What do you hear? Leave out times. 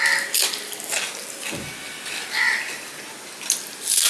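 Close-up chewing and lip-smacking of a person eating fried hilsa fish and rice by hand.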